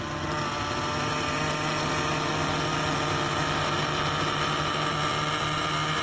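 Nitro glow engines of two radio-controlled helicopters, an Align T-Rex 700 Nitro and a Gaui NX7, running on the ground and spooling up toward head speed: a steady, whining hum that slowly grows louder, its pitch edging up.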